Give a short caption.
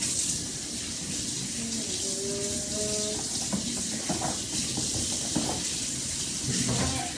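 Tap water running steadily into a sink as hands are washed, with muffled voices talking intermittently.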